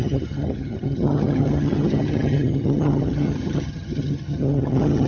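Rice combine harvester running close by, a steady engine-and-machinery rumble that grows louder about one and a half seconds in and again near the end.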